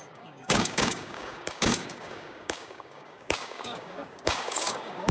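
Gunshots from several firearms on an outdoor shooting range: about eight sharp reports at irregular intervals, some less than half a second apart, each trailing off in a short echo.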